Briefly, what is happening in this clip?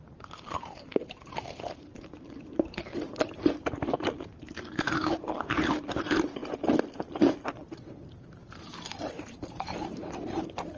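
Close-miked eating sounds: crisp, loud crunches and chewing as Hot Cheetos-coated crab legs and cheese sticks are bitten into.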